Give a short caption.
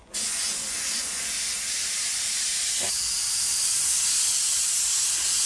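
Airbrush spraying paint.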